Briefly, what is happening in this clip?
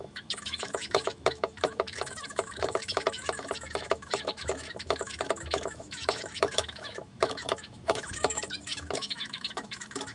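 Hand work on a steel bar clamped in a bench vise.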